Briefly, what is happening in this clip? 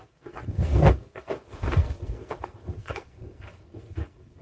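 Irregular footsteps and scuffs on loose stones and rubble.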